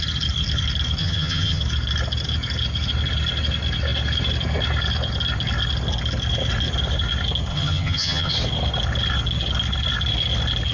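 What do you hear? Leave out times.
Outdoor ambience: a steady low rumble under a constant high-pitched buzz.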